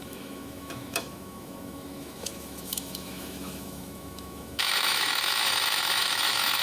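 A few light clicks as a dial caliper is handled, then a milling machine spindle fitted with a face mill running: a loud, steady high whine and hiss that starts abruptly about four and a half seconds in.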